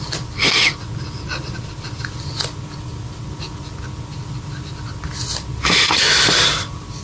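Stainless-steel A nib of a Lamy abc fountain pen writing on lined paper: faint scratchy ticks of the strokes, with a louder brief scrape about half a second in and a longer rustle near the end.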